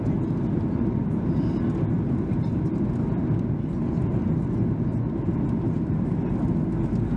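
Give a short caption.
Steady low roar inside the cabin of a Boeing 737-800 on landing approach, its CFM56 engines and the airflow over the wing heard from a window seat. The level stays even throughout.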